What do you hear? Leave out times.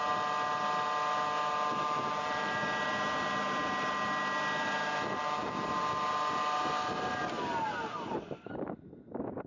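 KNOHOMA FSU 5 spindle moulder running up to speed.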